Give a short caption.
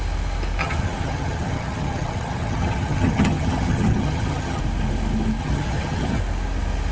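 Komatsu PC130F-7 excavator's diesel engine running steadily as the machine swings and digs.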